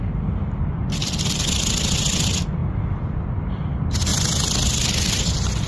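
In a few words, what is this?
ornithopter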